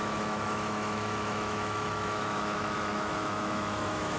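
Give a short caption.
Light airplane's piston engine and propeller running at high power, heard from inside the cockpit, during takeoff and climb-out.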